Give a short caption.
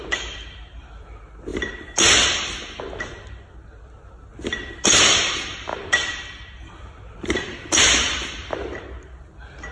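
A gym interval timer beeps a countdown: several short high beeps.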